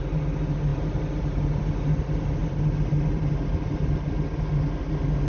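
Steady low hum and rumble of a cargo ship's engine and machinery, heard from on board.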